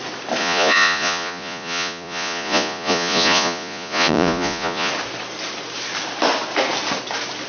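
Cardboard gift boxes and packaging being handled and opened: a run of knocks, scrapes and rustles, with a louder thump about four seconds in as an emptied box is tossed onto the floor.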